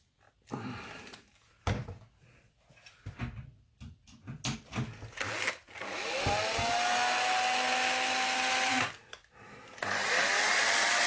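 Cordless drill fitted with a homemade sponge polishing pad: first clicks and handling noises as the pad's shank is set in the keyless chuck, then the drill motor spins up with a rising whine and runs steadily for about three seconds, stops, and spins up again near the end.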